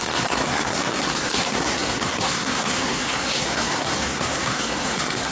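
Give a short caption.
Steady rain falling and pattering on surfaces, with many close drops ticking.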